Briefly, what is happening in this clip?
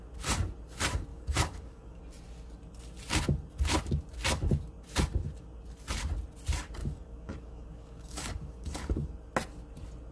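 Chef's knife slicing a stalk of green onion on a wooden cutting board.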